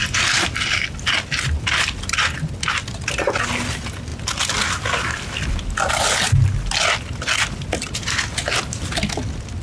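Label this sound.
raking embers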